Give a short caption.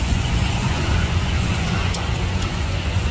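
Steady rumble of road traffic from vehicles passing close by.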